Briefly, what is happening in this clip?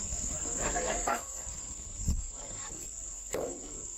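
Meat sizzling as it is stirred with a ladle in a wok over a wood fire.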